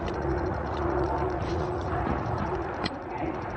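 Footsteps of a person walking on soft dirt arena footing and stepping over a tractor tyre, with a steady low hum underneath. A sharper click comes a little before the end.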